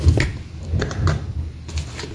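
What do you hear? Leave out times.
Hands handling trading cards and a clear plastic card holder: soft rustling with a few light clicks and taps as the cased card is set into a plastic display stand.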